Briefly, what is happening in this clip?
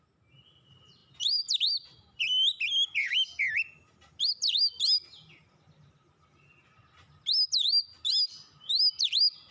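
Oriental magpie-robin (kacer) singing.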